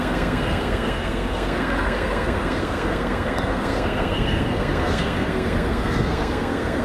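Military truck's diesel engine running steadily with a low, even rumble.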